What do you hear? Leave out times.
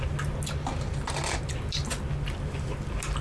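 Two people biting into and chewing breaded wings: wet chewing with scattered crunches, a few of them sharper and louder. A steady low hum runs underneath.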